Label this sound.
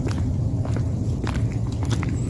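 footsteps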